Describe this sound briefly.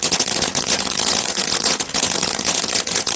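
Glow Worm Party firework fountain crackling densely and rapidly, a fast run of sharp pops from bursting crackle stars.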